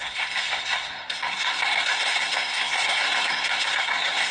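Manual chain hoist being worked by hand: the hand chain rattles through the hoist with a fast, steady clicking. It starts faint and grows louder and denser about a second in.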